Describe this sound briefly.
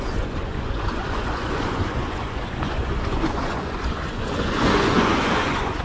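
Fast river water splashing and washing against a rocky shoreline, with wind on the microphone swelling and easing in gusts.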